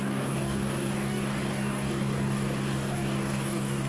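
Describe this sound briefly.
Agusta A109K2 twin-turbine helicopter climbing away overhead after lift-off.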